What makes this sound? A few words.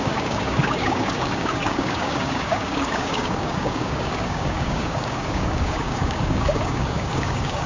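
river water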